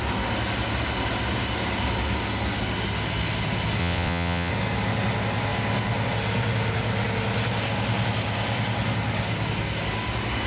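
International Harvester 1256 tractor's six-cylinder diesel engine running steadily under load, with the PTO-driven stalk shredder chopping cornstalks behind it, heard from inside the cab.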